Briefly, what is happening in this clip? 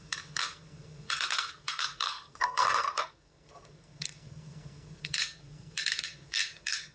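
Plastic toy play food knocking and clattering in a plastic bowl as the pieces are handled, with scraping rips as hook-and-loop (velcro) halves are pulled apart. The clicks and knocks come in irregular clusters.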